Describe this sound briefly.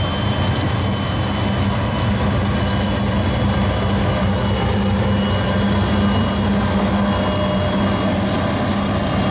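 Two Union Pacific diesel-electric locomotives, working as distributed power behind coal cars, pass close by with a steady engine drone and a thin high whine, along with the rolling of the train.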